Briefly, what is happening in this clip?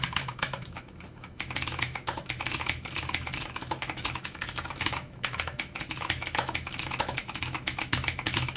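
Fast typing on Qsenn Ares Q34 one-handed mechanical keyboards with Outemu switches, a typing-sound demonstration of the switch versions in turn, starting with the clicky blue switches. It comes in dense runs of keystrokes with a few short pauses between them.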